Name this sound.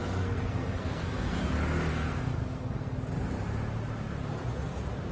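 road traffic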